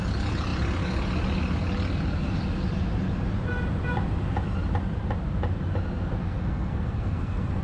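Steady low rumble of road traffic and engines, with a few light knocks of a cleaver on a wooden chopping block in the middle and a brief high squeal near the end.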